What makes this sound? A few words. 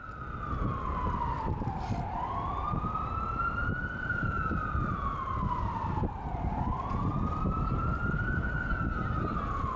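siren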